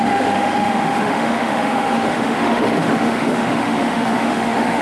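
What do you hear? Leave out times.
Running sound of a 205 series 5000-subseries electric train, heard from inside the car: VVVF inverter and traction motor whine over steady wheel-on-rail noise.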